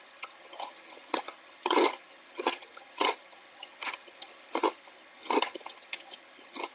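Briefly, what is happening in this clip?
A person chewing crunchy chunks of kudzu starch.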